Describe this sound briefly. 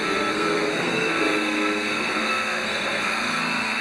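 Electric rotary sander running steadily, worked along a new Douglas fir hull plank to clean grime off its surface.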